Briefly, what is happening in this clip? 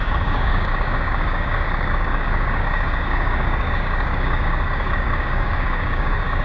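Vintage John Deere tractor engine idling steadily.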